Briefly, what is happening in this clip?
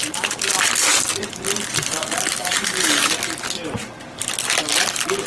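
Trading card pack wrappers crinkling and crackling as packs are handled and opened.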